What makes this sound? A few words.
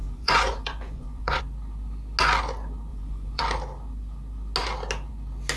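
spoon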